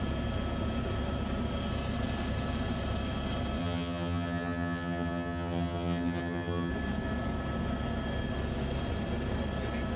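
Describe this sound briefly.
Helicopter engine and rotor heard from inside the cabin in flight: a loud, steady drone with several steady high whining tones over it.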